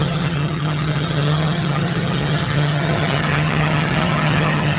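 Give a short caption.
John Deere tractor diesel engines working under load, pulling a heavily loaded trolley.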